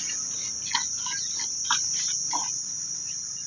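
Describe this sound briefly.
Kankrej cow being milked by hand into a steel pail partly full of milk.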